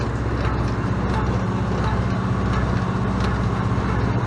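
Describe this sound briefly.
Renault 656 tractor's engine running steadily under load while it drives a Renault 100 small square baler through its PTO shaft, the baler picking up and pressing clover hay.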